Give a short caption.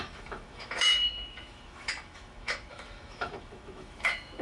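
Metal hand tools clicking and clinking against engine parts in a car's engine bay: irregular sharp clicks, a few ringing briefly.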